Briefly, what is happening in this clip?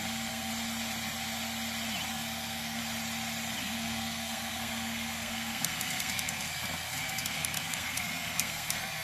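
Tevo Tarantula 3D printer running a print: stepper motors whining with a steady low tone, and cooling fans humming.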